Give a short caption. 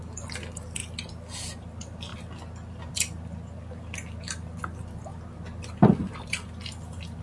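Two people eating saucy spicy chicken feet and enoki mushrooms by hand: scattered wet lip smacks, sucking and chewing clicks, a few of them sharper and louder, over a steady low hum.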